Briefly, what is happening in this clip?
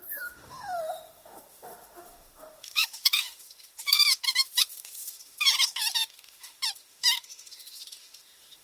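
Young puppies whining and whimpering in short rising and falling cries.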